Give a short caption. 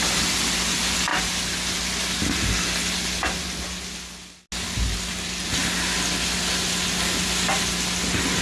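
Steaks searing in a grill pan and vegetables frying in a skillet: a steady sizzle, with a few sharp clicks of the utensils against the pans.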